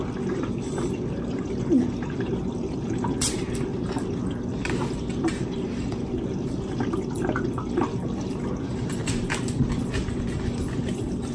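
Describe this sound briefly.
Sips and small sloshes of kombucha in a glass bottle, drunk from the bottle and through a metal straw, with a few sharp clinks, over a steady low hum.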